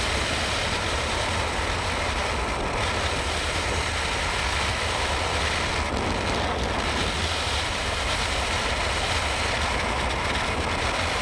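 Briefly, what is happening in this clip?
Freefall wind blasting a helmet-mounted action camera's microphone: a loud, steady rush of air, heaviest in the deep rumble, with no break.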